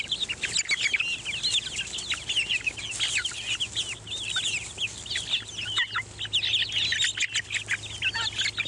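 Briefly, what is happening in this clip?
A flock of six-week-old pullets giving a constant stream of short, high peeps and chirps as they crowd in and eat grain from a hand.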